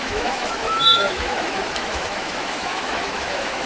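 Heavy rain falling steadily on a wet court, an even hiss.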